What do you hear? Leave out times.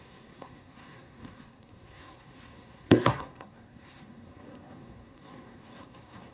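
A hand squeezing and mixing soft, crumbly shortbread dough in a bowl: faint squishing.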